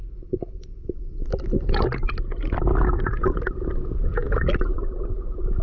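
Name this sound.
water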